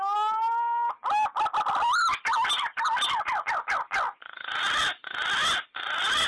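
Green pigeon (punai) call: a rising whistled note, then a quick run of warbling, sliding whistles, ending in three harsh rasping notes.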